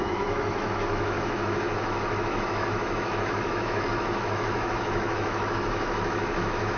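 Electric stand mixer running steadily, its beater mixing cupcake batter in the steel bowl.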